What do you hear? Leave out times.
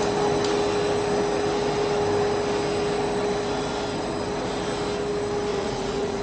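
Stretch film production line running: a steady machine whir with a constant hum tone.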